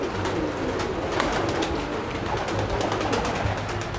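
A hand-held fantail pigeon beating its wings in quick flurries of flaps, with pigeons cooing in the loft.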